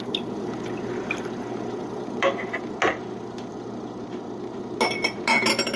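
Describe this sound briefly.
A stirring spoon clinking.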